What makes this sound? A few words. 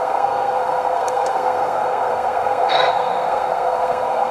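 noise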